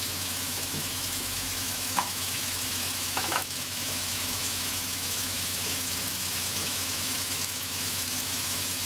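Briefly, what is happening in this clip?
Pork belly pieces sizzling in hot fat in a frying pan while being stirred with chopsticks, a steady hiss broken by a few sharp clicks.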